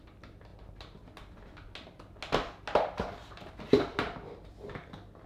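Butter knife prying at the clipped plastic rear cover of a Dyson V7 cordless vacuum: a run of small clicks and scrapes of metal on plastic, with a few louder plastic clicks in the middle as the clips are worked loose.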